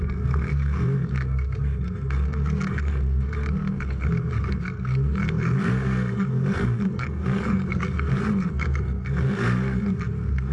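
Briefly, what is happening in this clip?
A race UTV's engine heard from inside the cab, revving up and down again and again as the driver gets on and off the throttle. Frequent short knocks and rattles from the chassis over rough ground come through it.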